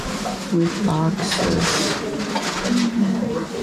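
Indistinct voices of other people talking at a distance, low-pitched and drawn out, with a few light clicks of handling.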